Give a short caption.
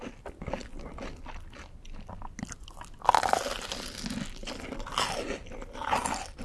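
Close-miked crunching and chewing of crisp deep-fried shrimp toast (menbosha): many sharp crisp bites and chews throughout.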